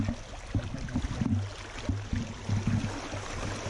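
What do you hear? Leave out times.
Wading through shallow river water in waders: irregular sloshing and splashing steps, with rumbling wind and handling noise on the microphone.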